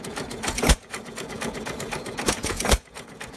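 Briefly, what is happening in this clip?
1912 Fuller and Johnson farm pump engine, an air-cooled hit-and-miss stationary engine, running at a slow, fairly even beat.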